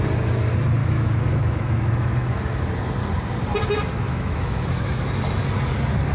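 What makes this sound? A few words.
road traffic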